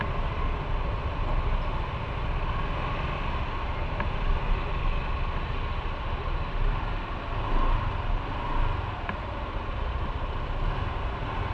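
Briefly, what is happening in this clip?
Motorcycle riding along a road.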